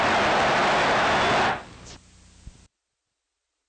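Loud, even static hiss from a worn videotape recording that has lost its sound. It cuts off abruptly a little under two seconds in, fades out over the next second, and leaves silence.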